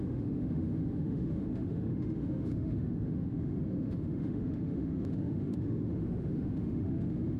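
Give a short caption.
Steady, loud rumble of a Boeing 767's jet engines and rushing air, heard inside the cabin at a window seat over the wing during the climb after take-off.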